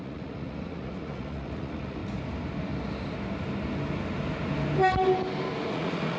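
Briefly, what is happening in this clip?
Freight train of grain wagons behind a class 155 electric locomotive passing.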